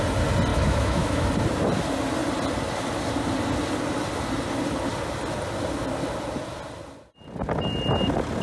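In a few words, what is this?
farm machinery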